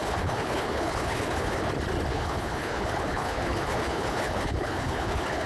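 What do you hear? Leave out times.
Muddy storm runoff rushing down a rocky channel, a steady noise of flowing water, with wind gusting on the microphone.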